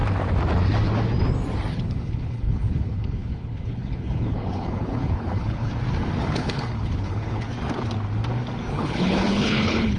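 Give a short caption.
Mitsubishi Lancer Evolution rally car's turbocharged four-cylinder engine driven hard on a gravel stage, its note wavering up and down through the corners.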